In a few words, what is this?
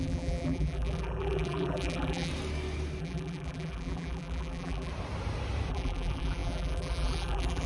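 traffic, birds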